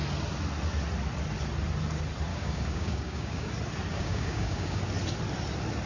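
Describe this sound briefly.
Steady city road traffic: cars running along a busy avenue, a continuous low rumble.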